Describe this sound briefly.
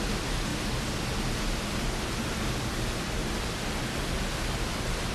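Waterfall pouring into a rock pool.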